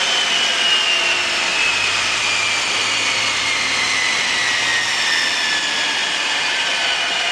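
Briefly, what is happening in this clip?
Epervier drone's jet engine running loud.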